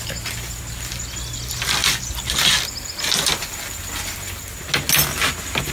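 A few short rustles and knocks from food being handled and eaten by hand from a bowl on a woven bamboo floor, over a faint steady hum. The loudest knock comes about five seconds in.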